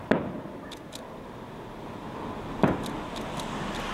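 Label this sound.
fireworks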